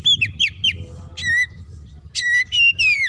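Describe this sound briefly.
Oriental magpie-robin (kacer) singing loudly.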